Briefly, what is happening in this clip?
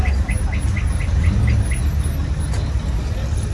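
A vehicle engine running, a steady low rumble throughout.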